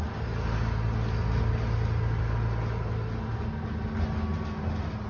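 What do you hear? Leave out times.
Dennis Trident double-decker bus heard from inside the passenger deck, its diesel engine pulling away and changing gear. The engine note swells and steps in pitch several times as the bus speeds up and slows.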